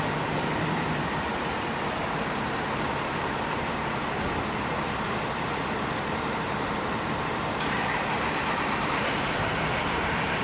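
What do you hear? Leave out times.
Fire engine's diesel engine running as the pumper manoeuvres to back in, over steady city traffic noise.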